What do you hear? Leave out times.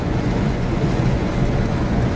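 Car engine and road noise heard from inside the cabin while driving: a steady low rumble.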